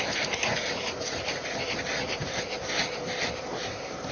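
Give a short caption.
Vacuum cleaner running with a steady whining hum while its nozzle is scrubbed back and forth over a car's carpeted floor mat, giving frequent short scratchy rasps and clicks as dirt is sucked out of the pile.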